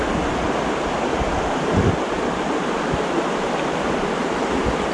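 Shallow stream running over a stony bed: a steady rush of flowing water, with a few low bumps of wind or handling on the microphone, the largest about two seconds in.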